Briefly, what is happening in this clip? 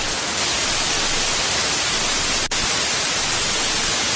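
Steady hiss of static or white noise at an even level.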